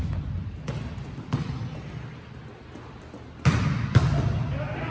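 Volleyballs being struck and bouncing on a hardwood gym floor: sharp smacks every second or so, the loudest pair about three and a half seconds in, in a large echoing gym.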